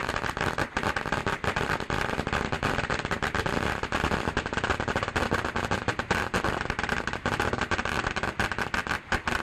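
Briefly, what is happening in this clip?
A 5,000-shot firecracker string going off, a rapid unbroken stream of loud bangs that keeps on without a pause.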